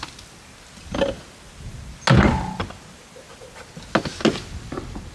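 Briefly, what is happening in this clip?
Things being handled in a plastic cooler in a pickup's bed as a beer can is fished out.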